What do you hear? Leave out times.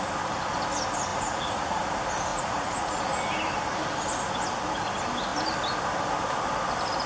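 Small garden birds giving short, high chirps and calls, scattered throughout over a steady background hiss.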